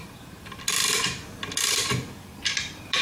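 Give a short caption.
Hand ratchet wrench clicking in short bursts of a few strokes, with pauses between, as the clutch pressure plate bolts are tightened onto the flywheel a little at a time, working around the plate.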